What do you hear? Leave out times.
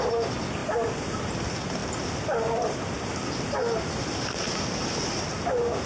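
Hunting hounds baying on a wild boar chase: about six separate calls at irregular intervals.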